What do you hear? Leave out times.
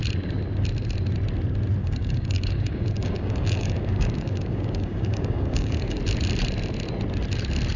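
Riding noise of a bicycle on a tarmac road.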